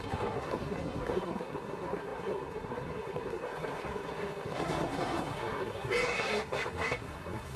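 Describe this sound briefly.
Passing road traffic heard from a moving bicycle.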